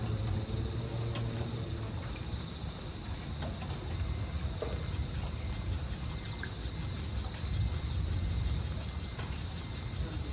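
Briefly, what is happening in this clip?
Steady high chorus of night insects, one unbroken drone, with a faint low rumbling that swells and fades underneath and a few faint clicks.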